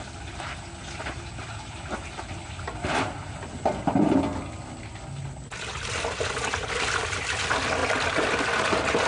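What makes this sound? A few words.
tap water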